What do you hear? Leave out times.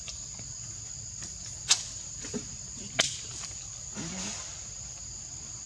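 Steady high-pitched chorus of forest insects with a low rumble underneath.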